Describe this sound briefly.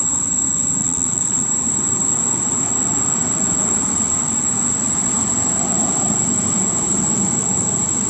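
Steady high-pitched insect drone that holds one pitch without a break, over an even low background rush.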